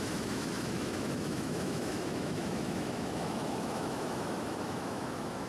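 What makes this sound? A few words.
ocean waves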